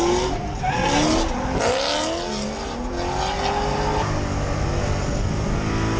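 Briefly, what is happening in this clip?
Drift cars at full throttle, engines revving up and down with tyres squealing as they slide. The first part is loud, close to a hoodless car's exposed engine.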